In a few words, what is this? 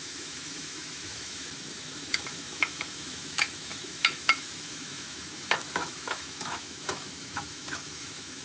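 frying pan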